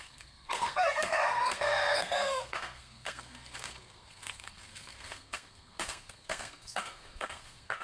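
A rooster crows once, a call of about two seconds starting about half a second in, the loudest sound here. Through the rest come short sharp rustles and snaps of palm fronds being handled and woven.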